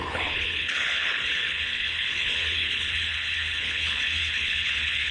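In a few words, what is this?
welder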